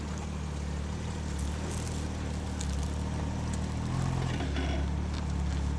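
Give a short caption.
Car engine idling steadily.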